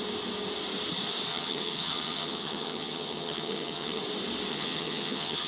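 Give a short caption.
Airbus A320neo's CFM LEAP-1A turbofan engines running at taxi power: a steady jet hiss with a low, even hum beneath it.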